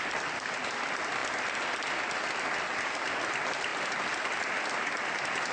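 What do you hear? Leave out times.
Audience applauding, a long, steady round of clapping that keeps up without a break.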